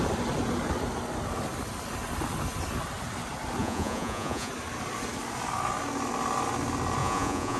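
Steady mechanical hum and whoosh of a running outdoor heat pump unit. A rougher buzzing tone joins about two thirds of the way through.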